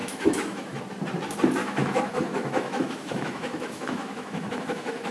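A dog panting steadily, with light footsteps on a hardwood floor.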